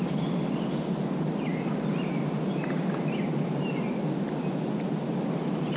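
Steady low outdoor rumble with faint songbird chirps scattered through the first half, and a few soft clicks near the end.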